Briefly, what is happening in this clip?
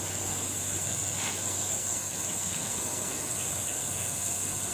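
A steady, high-pitched chorus of insects.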